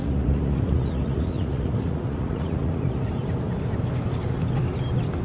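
Steady low rumble of boat engines carried across the water of a harbour channel, mixed with wind buffeting the microphone, and faint high bird chirps now and then.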